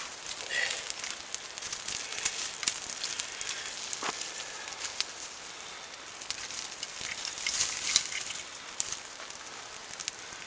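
Small fire of birch bark and pine feather sticks just catching: a steady hiss with many sharp crackles. Small dry twigs rustle as a handful is laid on, loudest about eight seconds in.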